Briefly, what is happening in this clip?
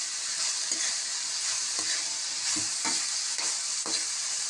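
Cut green beans sizzling in hot oil in a metal wok while a metal spatula stirs them, with frequent irregular clinks and scrapes of the spatula against the pan over a steady sizzle.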